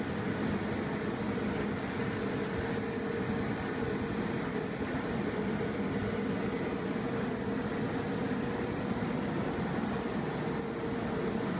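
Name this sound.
car wash dryer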